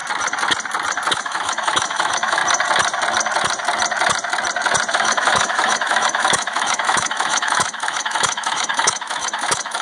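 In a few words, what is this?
stationary engine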